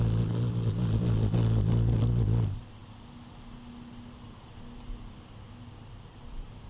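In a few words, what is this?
hummingbird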